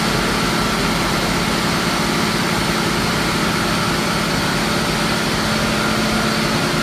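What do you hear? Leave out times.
Dodge Challenger SRT8's Hemi V8 on a chassis dyno just after a pull.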